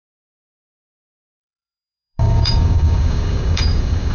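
Dead silence for about two and a half seconds, then a low steady hum with two light metallic clicks, about a second apart, as the steel drill chuck is handled.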